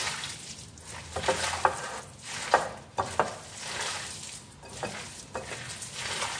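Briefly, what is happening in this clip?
Hands squeezing and tossing a wet shredded-vegetable dumpling filling in a glass bowl.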